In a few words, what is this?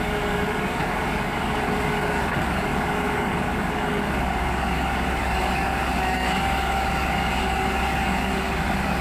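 excavator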